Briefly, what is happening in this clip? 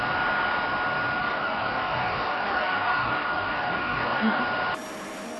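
Vacuum cleaner motors running steadily with a thin whine over the rush of air, the tone changing abruptly a few times.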